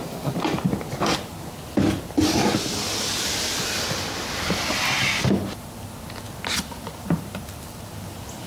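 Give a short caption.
Hands opening a cardboard shipping box: cardboard flaps rustling and scraping, with scattered taps and knocks on the box.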